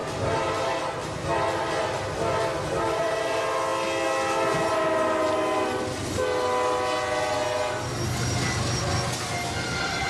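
Freight locomotive air horn sounding a series of long warning blasts for a road crossing, several tones at once, with short breaks about one and six seconds in. A low rumble from the passing train comes in near the end.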